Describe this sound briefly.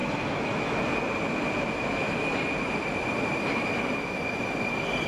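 Moscow metro 81-765.2 "Moskva" train pulling into the platform: steady rumbling running noise with a constant high whine.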